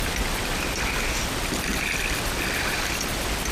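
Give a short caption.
Kayak paddle strokes in calm water.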